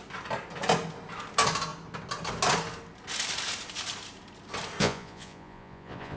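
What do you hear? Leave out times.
Kitchen handling noises: a run of knocks, clicks and short scrapes of cookware being set down and moved.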